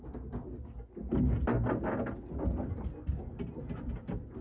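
A run of knocks and clatters, hard objects striking one another, the two loudest close together about one and a half seconds in, over a steady low rumble.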